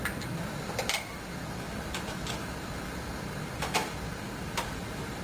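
Scattered light clicks and knocks of a DSLR with a large telephoto lens being handled and clamped by its lens plate onto a tripod ball head, over a steady room hum.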